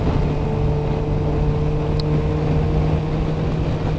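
Suzuki GSX-R sportbike's inline-four engine running at steady cruising revs, a constant hum with wind noise over it.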